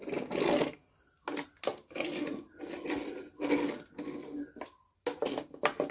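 Plastic wheels of DX Goseiger toy mecha rolling back and forth on a wooden tabletop in a series of short strokes, with a mechanical whirr.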